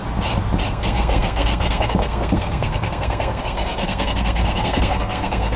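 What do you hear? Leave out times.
Felt-tip marker scrubbing back and forth on paper in rapid strokes while coloring in an area.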